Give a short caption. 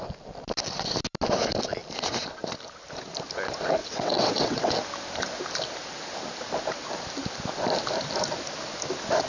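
Shallow lake water splashing and sloshing around a musky held at the surface for release, mixed with crackling rubbing and knocks on the camera.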